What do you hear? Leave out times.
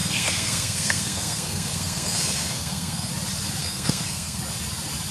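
Outdoor forest ambience: a steady low rumble under a high hiss that swells and fades several times.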